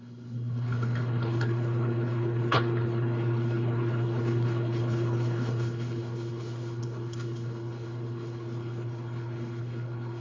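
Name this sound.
electric motor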